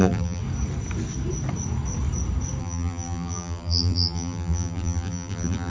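A cricket chirping in an even, steady rhythm over a low background rumble, with a short thump just after the start as the durian husk is handled.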